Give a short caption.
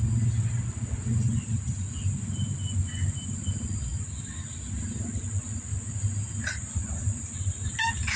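A steady high-pitched insect trill.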